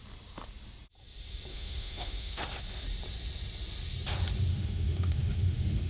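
A wood stove's fire burning with a steady hiss and a few sharp pops. Before it, a few soft clicks.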